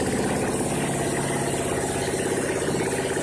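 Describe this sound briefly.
Yerf Dog go-kart's small gasoline engine idling steadily.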